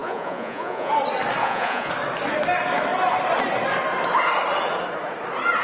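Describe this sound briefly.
Sounds of a basketball game in a gym: the ball bouncing on the hardwood court, with many short sharp clicks, and players and spectators calling out, all echoing in the large hall.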